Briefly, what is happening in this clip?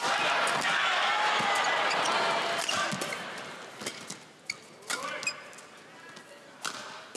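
Badminton rally in an arena: sharp racket strikes on the shuttlecock and shoes squeaking on the court.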